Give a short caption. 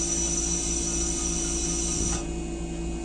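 Comet IV rail car's stainless-steel toilet running its flush cycle.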